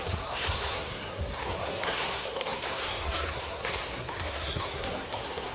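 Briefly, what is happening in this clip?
Badminton play in a large, echoing sports hall: sharp racket hits on shuttlecocks, frequent and irregular, from this and neighbouring courts, over a constant babble of voices.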